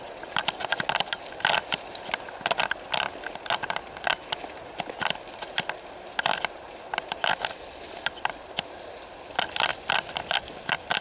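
Mountain bike clattering over a rough dirt trail: irregular sharp clicks and knocks, bunched in quick clusters near the start and again about nine and a half seconds in, sparser in between.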